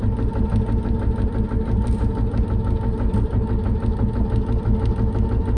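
Domestic sewing machine stitching a dart seam at a steady, rapid pace: an even clatter of needle strokes over a motor hum, coming up to speed just after the start.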